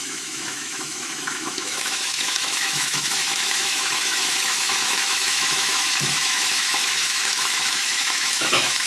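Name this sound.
frying oil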